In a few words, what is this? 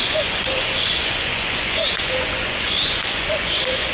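bird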